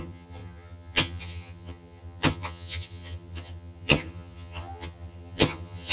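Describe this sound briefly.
Small hatchet chopping kindling on a wooden block.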